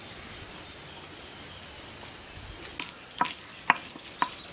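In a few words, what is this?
ambience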